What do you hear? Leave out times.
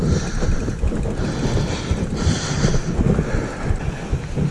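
Wind buffeting the camera microphone as a mountain bike rolls downhill, its tyres rumbling over loose gravel and sand.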